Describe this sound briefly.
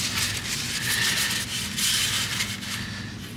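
Light rustling and handling as gloved hands tuck paper towels around a motorcycle's oil filter mount.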